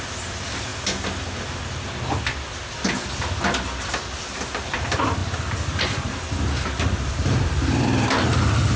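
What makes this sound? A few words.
washing machine panel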